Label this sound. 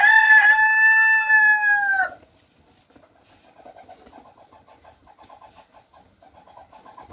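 rooster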